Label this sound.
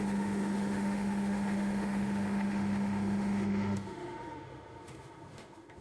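lathe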